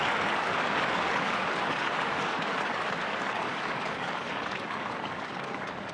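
Large arena crowd applauding, the applause steadily fading and thinning to scattered individual claps near the end.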